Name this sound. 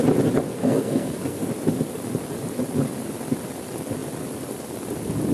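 thunderstorm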